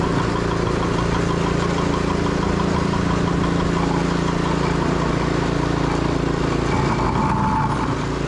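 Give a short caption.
Sears Suburban 12 garden tractor engine running steadily.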